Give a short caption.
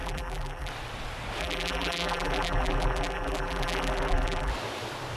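Small sea waves breaking on a sandy beach and washing up the shore.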